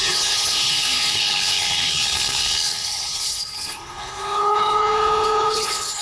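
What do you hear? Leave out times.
Dremel rotary tool with a carbide cutting wheel cutting sheet steel, its high whine rising as it spins up and sinking as it slows.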